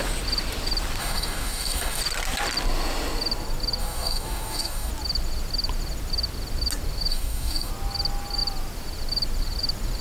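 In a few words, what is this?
compound bow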